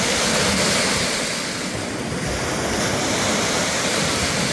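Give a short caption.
Small waves washing and breaking on the shore in a steady wash, with wind rumbling on the microphone.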